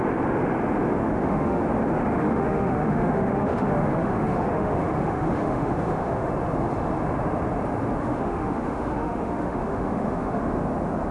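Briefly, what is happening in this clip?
Japan Airlines Boeing 777-200's twin jet engines at takeoff thrust: a steady, loud roar through the takeoff roll, lift-off and climb-out.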